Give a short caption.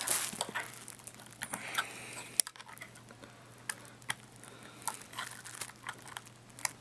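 Bubble wrap crinkling and crackling under a laptop as it is handled and pressed down, with scattered sharp clicks and scrapes from work on the plastic screen lid.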